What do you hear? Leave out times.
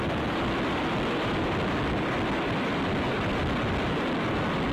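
Motorcycle riding at speed, heard from a bike-mounted camera: loud, steady wind rush over the microphone with the engine running underneath.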